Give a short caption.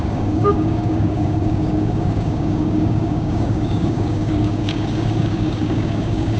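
An engine idling steadily.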